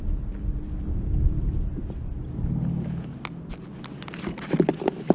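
Wind rumbling on the microphone, fading out a little before the end. From about halfway through comes a quick run of sharp clicks and knocks.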